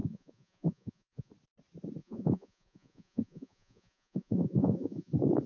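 A man's voice breaking up over a failing video-call connection: short, muffled, low-pitched fragments that cut in and out with silent gaps between them, becoming more continuous near the end.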